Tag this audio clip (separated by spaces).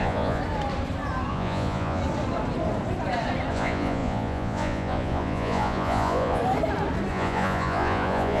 aeroplane air-conditioning airport ambience announcement boarding crowd cutlery departures field-recording flight footsteps interior luggage manchester noise passengers people plane restaurant terminal transport voice